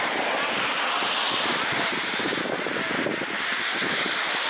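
Wind buffeting the camera microphone in gusts, over the steady hiss of rain.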